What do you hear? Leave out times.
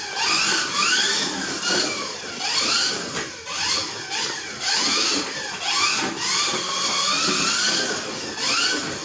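Kyosho Mini-Z RC car's small electric motor whining in a high pitch, rising again and again as the car accelerates out of corners and dropping back as it lifts off.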